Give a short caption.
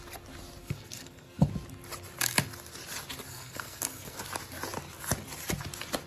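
A cardboard shipping box being cut open with scissors and handled: irregular snips, cardboard rustles and knocks as the flaps are pulled back and the box is turned over.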